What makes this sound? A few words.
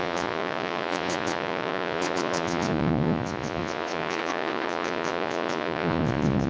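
wind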